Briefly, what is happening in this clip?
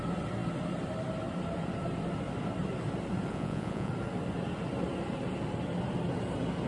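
TEMU2000 Puyuma Express tilting electric train pulling out of the station.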